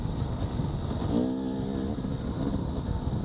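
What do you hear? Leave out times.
Dirt bike engines running hard on a trail over a thick low rumble.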